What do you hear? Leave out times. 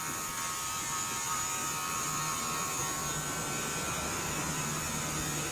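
Steady electric hum of a small motor with a thin high whine.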